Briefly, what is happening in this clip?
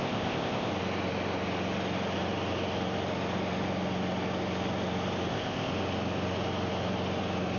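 Piston engine and propeller of a single-engine, high-wing light aircraft running steadily at cruise, heard from inside the cabin as a constant drone.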